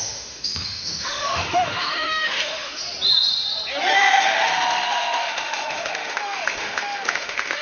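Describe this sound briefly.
Basketball bouncing and dribbling on a hardwood gym floor during play, amid shouting and calling voices of players and spectators, echoing in the large gym.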